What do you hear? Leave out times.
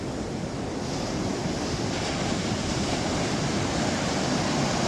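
Ocean surf washing up a sandy beach.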